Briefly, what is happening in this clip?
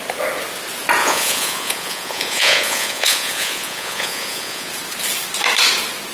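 Stiff origami paper crinkling and snapping as it is creased and bent into a paper airplane's wing folds: a handful of sharp crackles.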